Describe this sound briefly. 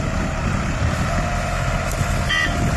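Diesel tractor engines of a New Holland and a John Deere working hard together to haul a heavily loaded sugarcane trolley across a field, a steady heavy rumble throughout.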